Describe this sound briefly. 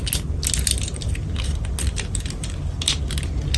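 Small plastic clicks and snaps, irregular and scattered throughout, as the jointed parts of a transforming toy ambulance robot are folded by hand into its vehicle form.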